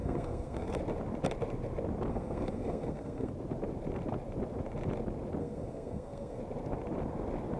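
Wind buffeting the microphone of a handlebar-mounted camera on a moving bicycle, a steady low rushing noise. Two sharp knocks come about one and one and a half seconds in.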